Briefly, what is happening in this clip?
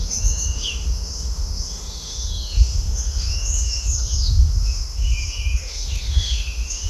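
Forest ambience: a steady high insect drone with a fast pulse.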